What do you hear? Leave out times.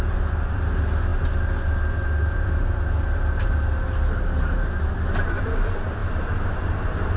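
Scania K320IB bus on the move: a steady, deep engine drone mixed with road noise, with light rattles and ticks on top.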